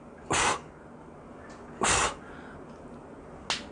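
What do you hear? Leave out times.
A man breathing out hard through his mouth on each rep of a bench press.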